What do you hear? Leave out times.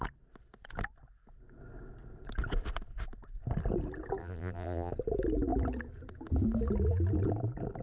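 Water sloshing, splashing and gurgling around a camera held at the surface of choppy water, dipping in and out.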